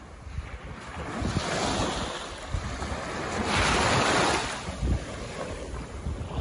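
Small sea waves breaking gently and washing up a sandy shore, the wash swelling twice, loudest about three and a half seconds in. Wind rumbles on the microphone underneath.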